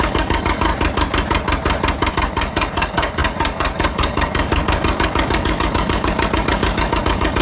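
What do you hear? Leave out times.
John Deere B's two-cylinder engine running under load on a flat belt, cranking a cold John Deere 730 diesel to start it; a steady, rapid exhaust beat.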